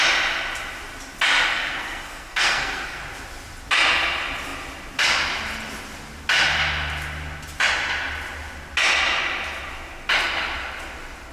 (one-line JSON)
{"title": "Ola checks the echo, Old drain tunnel Łódź, Poland - Ola checks the echo, drain tunnel ?ód?, Poland", "date": "2012-04-05 12:50:00", "description": "Aleksandra trying to define the echo of a oval shaped drain tunnel under the freedom square of Lodz. Made during a sound workshop organzied by the Museum Sztuki of Lodz", "latitude": "51.78", "longitude": "19.45", "altitude": "209", "timezone": "Europe/Warsaw"}